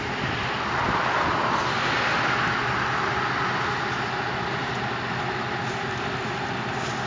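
Claas Lexion combine harvester running as it harvests barley: a steady machinery drone with a constant whine, swelling a little about a second in.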